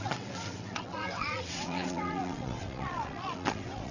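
Unintelligible chatter of several voices over a steady low engine hum, with a few sharp clicks; the loudest click comes near the end.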